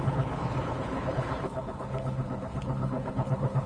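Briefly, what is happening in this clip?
A steady low droning hum whose level pulses rapidly up and down.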